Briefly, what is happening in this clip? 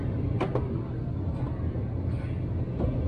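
Steady low hum from open refrigerated display cases.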